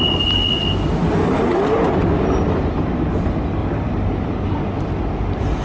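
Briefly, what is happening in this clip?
London Underground 1992 stock train at the platform.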